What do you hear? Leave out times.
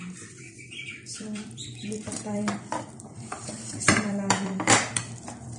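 Metal spoon clinking and scraping against a glass mixing bowl and plates as spring-roll filling is scooped out: several sharp clinks.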